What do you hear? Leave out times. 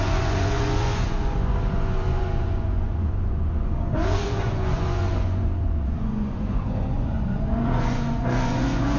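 BMW E92 M3's 4.0-litre V8 heard from inside the cabin, loud, its revs climbing and falling again and again as the car accelerates out of bends and lifts or shifts down for the next.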